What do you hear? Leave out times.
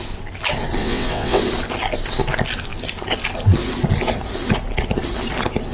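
Close-up chewing of a turkey cheeseburger on a soft bun dipped in sauce, with many short, irregular mouth clicks and smacks throughout.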